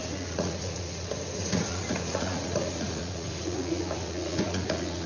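Small chicken chunks sizzling in shallow oil in a wok as a spatula stirs them, with a few light scrapes and clicks of the spatula against the pan over a steady frying hiss.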